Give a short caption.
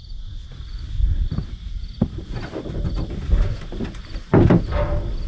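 Thumps, knocks and shuffling as a person climbs into and moves about a pickup truck bed under a camper shell. Behind it runs a steady high insect chirring.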